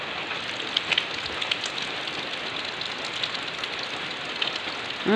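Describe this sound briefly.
Light rain falling steadily on ground and leaves, an even hiss with scattered drop ticks.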